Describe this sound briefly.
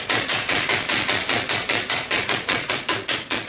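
A short hiss from an aerosol can and a few scattered knocks.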